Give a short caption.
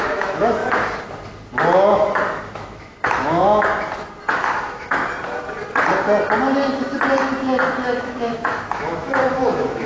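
Table-tennis rally.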